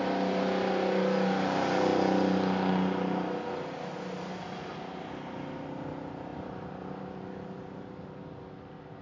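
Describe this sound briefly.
Old trucks' engines labouring up a long highway grade.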